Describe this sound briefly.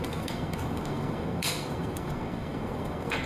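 Irregular clicks and clacks of a hard plastic Acid Rain ST88 Sand Cannoneer toy being handled, its jointed parts and tracks moved and snapped into place during transformation.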